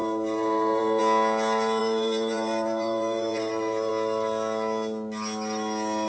Recorded with ZOOM H1 near the strings while I makes a drone sound with the Ebow. Guitar is a Jazzmaster. No amplifier used.